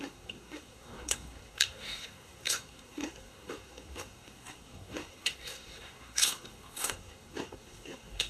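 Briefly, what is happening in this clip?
A person chewing a mouthful of rice and pork curry close to the microphone, with irregular crisp crunches and wet mouth clicks.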